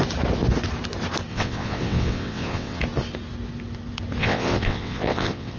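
Handling noise of a phone camera being moved and fitted into place: irregular knocks, clicks and rubbing, with a few sharper knocks in the second half, over a faint steady hum.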